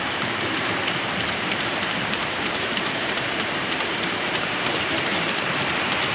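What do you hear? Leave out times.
OO-scale model freight wagons rolling along the track with a steady rumble, their wheels clicking over the rail joints and pointwork.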